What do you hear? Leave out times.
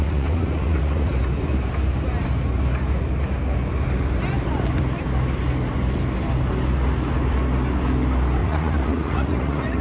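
Loud rush of wind and water on the deck of a moving catamaran, with heavy wind buffeting on the microphone and a low steady drone underneath.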